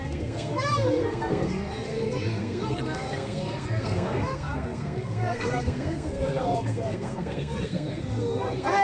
berlin wall of sound - lohmuhle sommerfest 2. f.bogdanowitz 29/08/09
Berlin, Germany